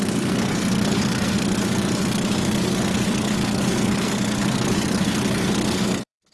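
Outboard motor of a small boat running steadily at speed, a loud even engine hum with a steady hiss over it. Near the end it cuts off abruptly, and after a brief gap a quieter engine sound begins.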